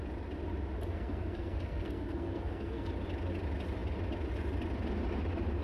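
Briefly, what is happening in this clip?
Yellow Class 37 diesel locomotive passing slowly.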